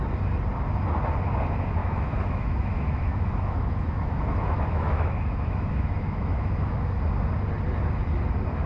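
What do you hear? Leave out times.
Steady running rumble of a Bangkok Airport Rail Link electric train at speed on an elevated line, heard from inside the carriage, with a fainter hiss that swells and fades.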